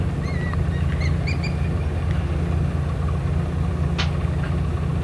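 A steady low engine hum, with a few short high chirps between about a half and two seconds in and a few faint clicks.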